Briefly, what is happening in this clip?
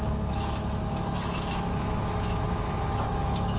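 Fishing boat's engine and deck machinery running steadily, with a constant whine and scattered sharp metallic knocks.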